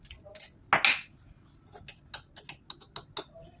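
A metal spoon scooping salt from a canister: a short rustle about a second in, then a run of quick light clinks and scrapes of the spoon against the container.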